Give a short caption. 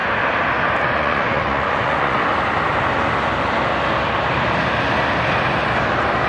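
Steady highway traffic noise: tyres and engines of tractor-trailers and cars on a steep interstate grade, heard from above the road.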